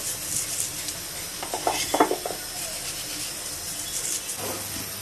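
A short cluster of clinks and knocks from kitchenware about two seconds in, with a smaller one near the end, over a steady faint hiss, as nigella seeds are sprinkled onto flour in a steel mixing bowl.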